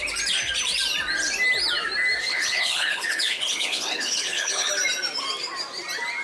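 White-rumped shama (murai batu) singing a fast, varied, unbroken stream of whistles, slurred glides and trills, with other birds singing over it at the same time.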